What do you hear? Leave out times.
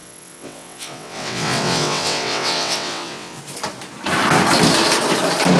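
A closet door being opened.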